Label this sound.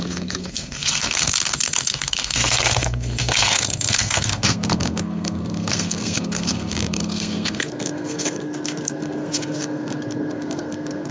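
packing paper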